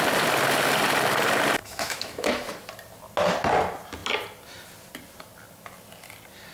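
Food processor running, blending a thick chocolate, butter and almond mixture, then cutting off suddenly about two seconds in. A few sharp plastic knocks follow as the lid is taken off the bowl.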